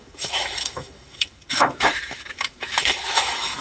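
Old books and papers being handled and shifted on a shelf: scattered light knocks, taps and rustles, with one sharper click about two and a half seconds in.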